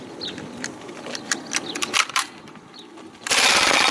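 A few sharp single clicks, then near the end a short full-auto burst from a KWC Uzi replica CO2 BB airgun, a rapid rattle of shots lasting under a second.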